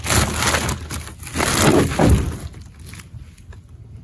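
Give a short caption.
Pieces of split peach wood knocking together as they are packed into a mesh firewood bag, with rustling of the bag's netting and plastic liner.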